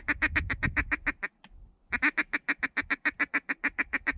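Mallard duck call blown in a fast, even feeding chuckle of short notes, about eight a second, with one short break about one and a half seconds in. The call is working incoming mallards toward the decoys.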